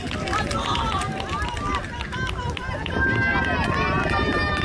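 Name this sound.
voices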